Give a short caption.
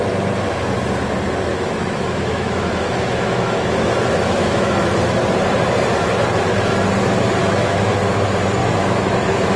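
Engines of a Liebherr 996 mining excavator and a Caterpillar 769 haul truck running steadily under load.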